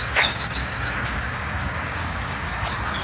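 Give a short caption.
A small songbird singing short phrases of rapid, high, falling notes.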